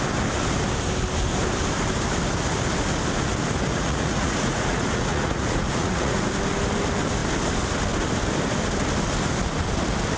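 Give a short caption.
Motorcycle ridden at road speed, heard from the mounted camera: loud, steady wind rush over the microphone, with the Yamaha FZ1's engine note faintly underneath, drifting up and down a little in pitch.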